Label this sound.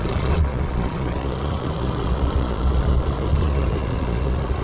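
truck engine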